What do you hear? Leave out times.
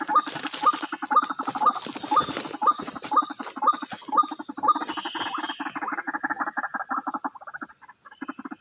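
White-breasted waterhen (ruak-ruak) calling.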